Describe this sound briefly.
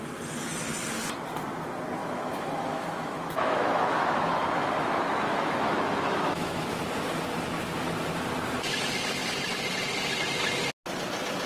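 Noodle-shop kitchen sounds in quick cuts: food sizzling and frying on the stove, with sharp clatters of utensils and a steady low hum.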